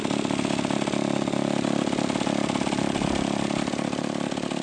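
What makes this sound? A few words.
engine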